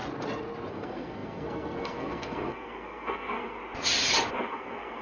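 Steam tram running with a steady rumble, and a short, loud hiss of escaping steam about three and a half seconds in.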